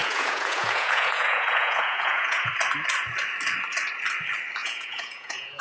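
Audience applauding after a talk, dense at first and thinning out and fading over the last couple of seconds.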